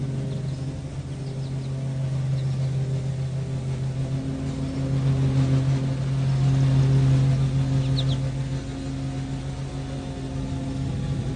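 A steady low machine hum, like a motor or engine running, grows somewhat louder in the middle. A couple of faint, short high bird chirps come through, one near the middle and one a little after.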